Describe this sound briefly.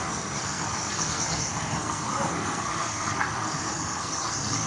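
Steady forest ambience: a constant high insect drone over a low even hiss.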